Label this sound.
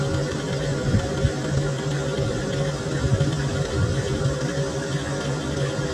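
engine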